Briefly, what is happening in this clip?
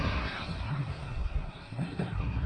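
Battery-powered RC trucks' electric motors whining, the pitch rising and falling as they accelerate and slow, over a low rumble.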